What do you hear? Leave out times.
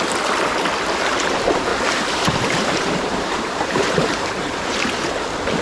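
Shallow river running over stony riffles: a steady rush of water.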